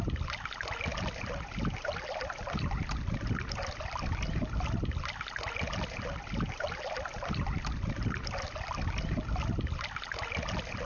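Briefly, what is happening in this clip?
River water lapping and trickling against a drift boat's hull, with irregular gusts of wind buffeting the microphone.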